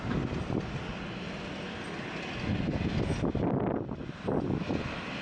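Wind gusts buffeting the microphone over a steady jet hiss from a parked Boeing 737-300. The gusts are strongest in the middle, about three and a half to five seconds in.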